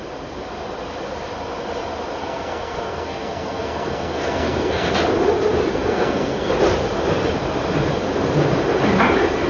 Soundscapes > Urban
London Underground last Train, Bethnal Green Area, UK
Recording from a late night tube train on the London Underground. Somewhere in the Bethnal Green Area, London. UK. 12/12/25
tube, mechanical, Underground, metro, loud, train, Londonunderground